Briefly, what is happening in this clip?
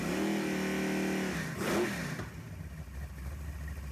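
Big-block Chevrolet 482 cubic-inch stroker V8 idling steadily.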